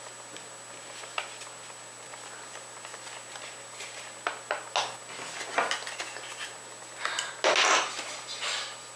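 Sheet of paper being handled, folded and pressed by hand: scattered crackles and sharp clicks from about halfway, then a louder rustle near the end as the folded paper model is lifted.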